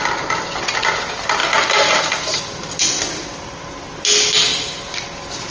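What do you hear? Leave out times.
Hand work on an aluminium engine cylinder head: irregular metal clinks, taps and knocks as a bracket is fitted and a ratchet wrench is set on its bolts, a few of the clinks ringing briefly.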